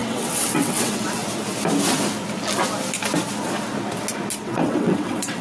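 Metal spatulas scraping and tapping on a plastic cutting board as fish-cake paste is spread over bread, with scattered sharp clicks, the loudest near the end, over a steady background hum.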